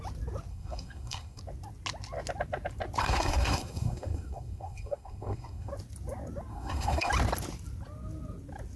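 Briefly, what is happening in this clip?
Natal spurfowl and crested francolins pecking seed at a feeder: a quick, uneven patter of light taps.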